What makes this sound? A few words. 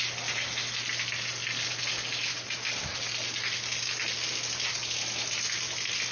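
rain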